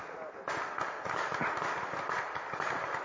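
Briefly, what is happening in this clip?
Paintball markers firing in an exchange.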